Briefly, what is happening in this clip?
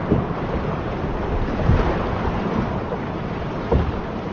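Wind rushing over the microphone along with water noise around a canoe.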